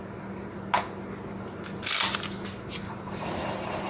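A small click, then a brief louder clatter a little after two seconds as a whisk knocks against a stainless steel saucepan, followed by soft stirring of the melted butter, over a low steady hum.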